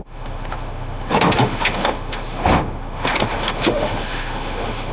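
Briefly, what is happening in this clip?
Toyota Tacoma pickup driving at about 35 mph: steady engine and road drone.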